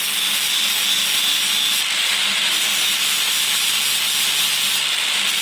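Angle grinder with an abrasive disc running steadily against the edge of a powder-coated steel differential cover, grinding the powder coat off to prepare the metal for welding.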